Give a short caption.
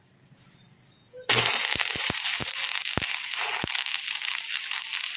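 Stick (arc) welding on a steel propeller shaft.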